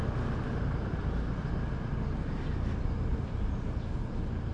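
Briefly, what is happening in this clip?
Street traffic.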